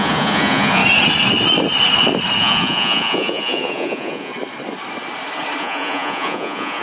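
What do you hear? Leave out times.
Regional push-pull train of double-deck coaches, propelled by a DB class 112 electric locomotive, rolling past slowly with its wheels squealing in drawn-out high tones that slide in pitch over a steady running rumble.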